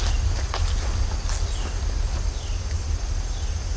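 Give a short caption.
Outdoor ambience of insects droning steadily at a high pitch, over a low rumble on the microphone and footsteps in grass as the camera-holder walks. A few faint, short, falling chirps come through now and then.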